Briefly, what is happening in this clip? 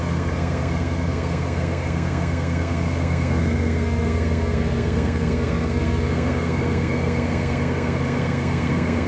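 Western Star hydro-excavation vacuum truck running at work: its heavy diesel engine and vacuum system make a loud, steady drone.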